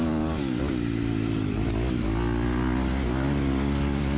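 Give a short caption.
Husqvarna FC four-stroke motocross bike engine revving up and down as it is ridden through the turns and straights of a dirt track, its pitch repeatedly rising and falling with the throttle and gear changes.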